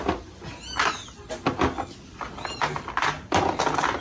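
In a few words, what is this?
biscuits on tray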